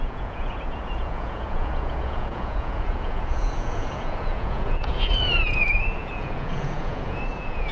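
Boeing 787-8's jet engines at takeoff thrust on the takeoff roll, a steady distant rumble. Birds chirp a few times around the middle.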